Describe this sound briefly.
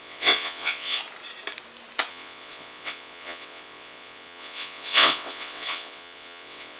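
Sparse clicks and taps of a steel machete and its wooden handle scales being handled and fitted together on a wooden board, with faint handling noise between.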